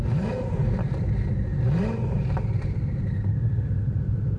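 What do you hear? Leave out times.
Koenigsegg supercar engines idling.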